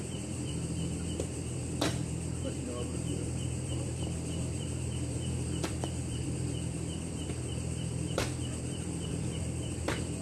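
Night insects, crickets, chirping fast and evenly over a low steady hum, with five sharp short cracks or knocks, the loudest about one and a half seconds in and the others spread through the rest.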